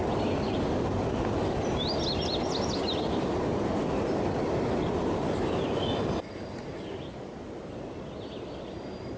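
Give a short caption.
Wild birds chirping and calling in woodland.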